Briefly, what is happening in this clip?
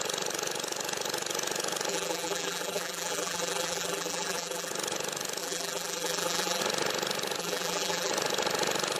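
A small engine driving a sand-suction pump runs steadily with a fast, even chugging. Wet sand slurry rushes out of the pipe into a dump truck bed and water pours off the truck.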